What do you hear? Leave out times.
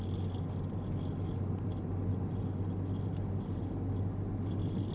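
Steady engine drone and tyre and road noise inside a car cruising on a highway.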